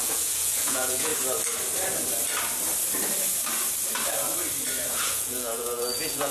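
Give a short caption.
Dosa batter and oil sizzling steadily on a hot flat griddle (tawa), with frequent short scrapes and clicks throughout.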